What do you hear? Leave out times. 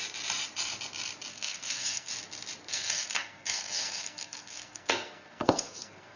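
Hand-held wheel glass cutter scoring textured art glass along a cardboard template, a high gritty hiss, with sharp snaps and clinks in between as the glass is broken along the score and the pieces are handled.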